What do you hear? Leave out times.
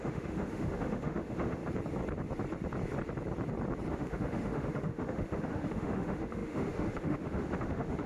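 Steady running noise of a passenger train at speed, heard from inside the carriage: a continuous rumble of wheels on the rails with wind rushing over the microphone from the window.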